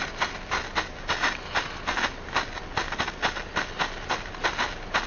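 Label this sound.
strobe flare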